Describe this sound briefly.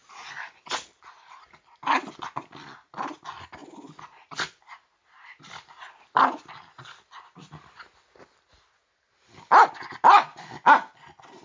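West Highland terrier growling on and off, a grumpy warning at being woken.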